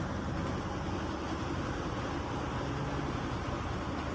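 Fishing boat's engine running steadily under way, a constant low drone with the hiss of water and wind over it.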